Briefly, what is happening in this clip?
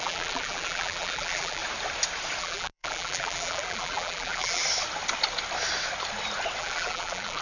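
Steady burble of a shallow stream running over rocks.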